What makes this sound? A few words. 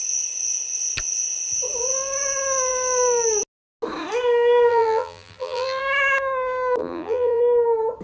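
cat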